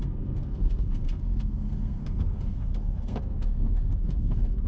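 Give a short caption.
Car driving on city streets: steady low road and engine rumble.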